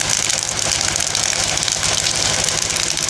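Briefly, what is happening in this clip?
A large fire in a burning wooden outhouse, crackling steadily over a steady low hum.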